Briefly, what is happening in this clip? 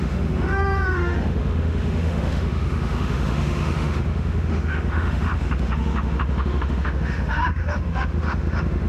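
Dirt bike and side-by-side engines idling steadily.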